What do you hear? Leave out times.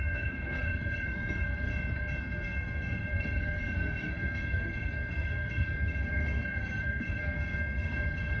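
Grade-crossing warning bell ringing without a break over the low rumble of a CN freight train rolling through the crossing.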